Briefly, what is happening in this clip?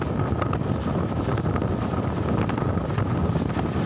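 Train running at speed: a steady, loud, low noise of the moving carriage, mixed with wind buffeting the microphone at the open window. A few faint clicks sound now and then.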